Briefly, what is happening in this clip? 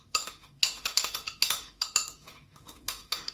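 Kitchen utensils clinking and knocking against dishes: scattered ringing clinks.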